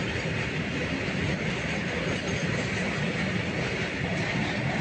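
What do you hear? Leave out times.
Goods train's open-top freight wagons rolling past on the rails.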